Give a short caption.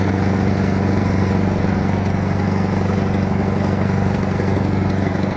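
Scania R500's V8 diesel engine running steadily as the truck drives along, over a haze of road and wind noise.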